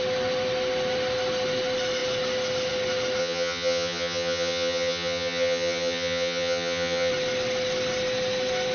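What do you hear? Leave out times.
Metabo BAS 318 bandsaw starting up, its whine rising quickly and settling into a steady running tone.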